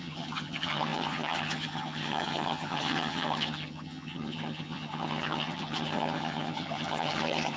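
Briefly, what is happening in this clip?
Water splashing and trickling, rising and falling unevenly, over a steady low hum, with a few sharp clicks.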